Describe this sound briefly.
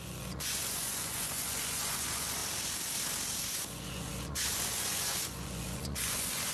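Air-plasma cutter arc hissing steadily with its compressed air as a CNC-guided torch cuts 3/16-inch mild steel plate.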